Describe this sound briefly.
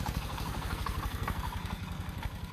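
Single-cylinder diesel engine of a công nông three-wheeled truck loaded with sand, chugging with a steady rapid beat as it drives off.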